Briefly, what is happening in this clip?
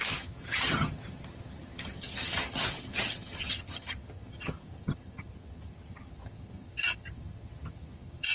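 A string of small clicks, taps and crinkly rustles of small objects being handled close to the microphone.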